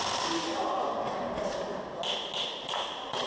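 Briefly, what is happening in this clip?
Airsoft guns firing several bursts of rapid fire, with single sharp cracks between the bursts.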